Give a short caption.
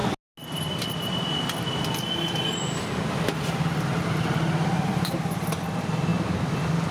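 Steady roadside traffic noise, with people talking in the background and an occasional short horn toot.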